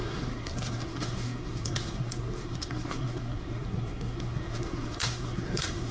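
Small metal binder clip and paper being handled on a journal page: scattered soft clicks and rustles, with two sharper clicks a little over five seconds in. A steady low hum runs underneath.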